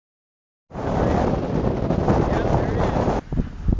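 Strong wind buffeting the microphone, a loud rushing noise that cuts in suddenly about a second in and drops off abruptly shortly before the end, with faint voices under it.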